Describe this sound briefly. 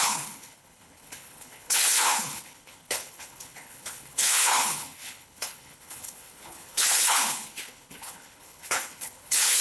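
Pneumatic impact wrench with a 9/16 socket spinning out bolts on a TH400 transmission case, about seven short bursts, each winding down in pitch as the tool coasts to a stop.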